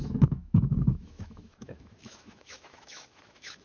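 Low rumbling handling noise as the camera and sword are moved, then about four short rasps of cloth hockey tape being pulled off the roll.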